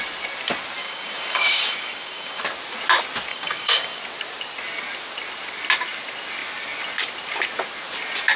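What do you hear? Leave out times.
About half a dozen sharp, scattered clicks and light knocks of workbench gear being handled, as an insulated probe on a long plastic pipe is moved into place over the setup.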